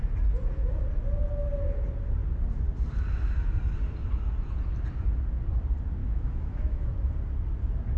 Panevėžys, Lithuania, under the bridge
Standing under the bridge
Panevėžio apskritis, Lietuva